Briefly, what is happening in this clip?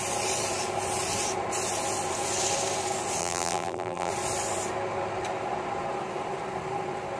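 Sandpaper held by hand against a large wooden blank spinning on a wood lathe: a hissing rub that swells and fades with each pass, over the lathe's steady hum.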